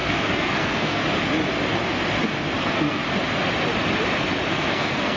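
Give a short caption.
Shifen Waterfall, a wide curtain of water pouring over a rock ledge into its plunge pool: a loud, steady rush of falling water.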